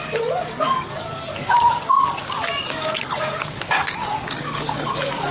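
Animal calls: many short chirps and whines that rise and fall in pitch, with scattered clicks and a thin steady high whistle from about three and a half seconds in.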